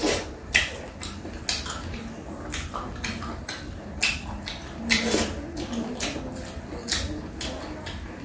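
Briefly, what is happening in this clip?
A person eating boiled fish.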